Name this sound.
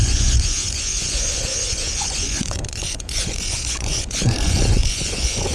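fly reel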